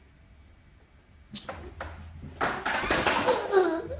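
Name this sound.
child voice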